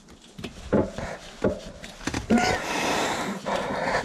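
Unsuccessful kick-start attempts on a 700cc single-cylinder two-stroke dirt bike: a few short thumps of the kick-starter about a second in and again shortly after, then a longer rushing noise, and the engine does not fire.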